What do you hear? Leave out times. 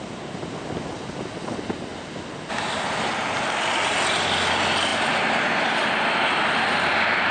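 Boeing 747-400 on low final approach, passing close overhead: the rush of its four turbofan engines swells and brightens.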